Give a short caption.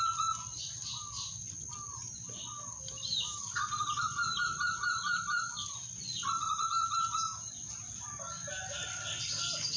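Male zebra dove cooing its territorial call to a rival.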